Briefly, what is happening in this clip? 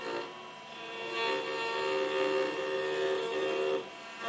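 800 W spindle of a mini 4-axis CNC router milling an aluminium cylinder turned in the rotary axis: a steady high whine with the cutter rasping on the metal.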